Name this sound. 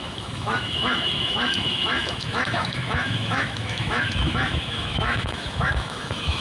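animal call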